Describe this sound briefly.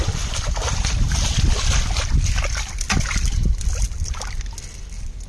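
Shallow pond water sloshing and splashing as people wade and work a cast net, with a few sharper splashes.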